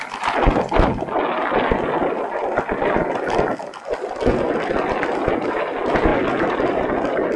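Mountain bike riding over a rough trail: steady rushing tyre and air noise with frequent knocks and rattles from the bike over bumps.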